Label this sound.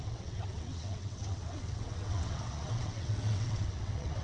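rumble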